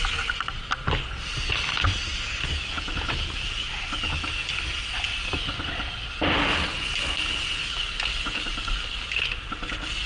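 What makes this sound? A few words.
toy motor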